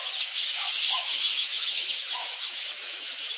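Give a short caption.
A chorus of many birds chirping and singing, dense and continuous.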